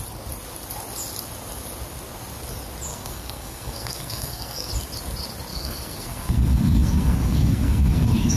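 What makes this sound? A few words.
birds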